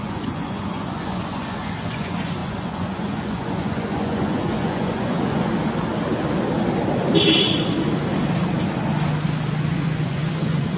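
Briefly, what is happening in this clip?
A steady insect chorus, crickets or cicadas, holding two unbroken high-pitched tones.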